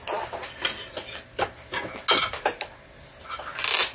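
Scattered small clicks and rustles of hands handling a sewing machine and its fabric, with a sharper click about two seconds in and a brief rustle near the end.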